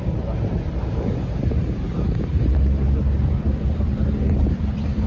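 Boat engine running steadily with a low hum, which grows louder about halfway through.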